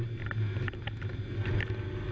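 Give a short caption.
Suzuki Samurai's engine heard from inside the cabin, revving up and down as it is driven hard on a rally stage, with frequent knocks and rattles over the rough ground.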